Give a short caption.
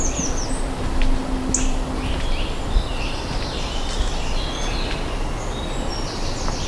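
Several small songbirds singing and calling at once, with many short chirps, quick trills and rapid runs of notes overlapping throughout, and a faint low hum coming and going underneath.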